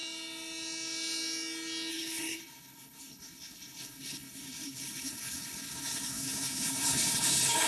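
Diesel locomotive horn sounding one long blast of about three seconds as the express approaches, then the rumble of the oncoming train growing louder. Near the end a second horn blast, its pitch dropping as the locomotive passes close by.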